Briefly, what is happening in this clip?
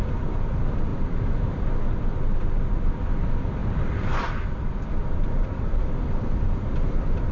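DAF XF truck driving at road speed: steady engine and road rumble.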